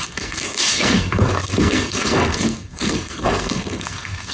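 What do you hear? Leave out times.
A large batch of glossy mixed slime being squeezed, folded and stretched by hand in a glass dish: irregular sticky squishing and squelching.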